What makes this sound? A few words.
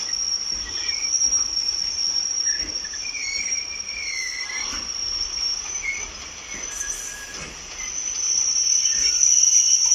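freight train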